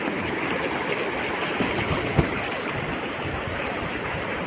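Mountain stream rushing over rocks: a steady wash of flowing water, with a few light clicks.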